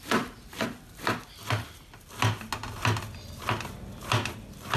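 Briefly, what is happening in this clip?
A kitchen knife knocks against a plastic cutting board while slicing a rolled thin omelette into strips.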